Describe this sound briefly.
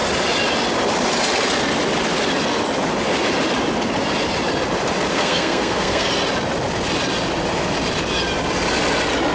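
Freight train cars rolling past close by: a steady rumble of steel wheels on rail with a rhythmic clickety-clack over the rail joints.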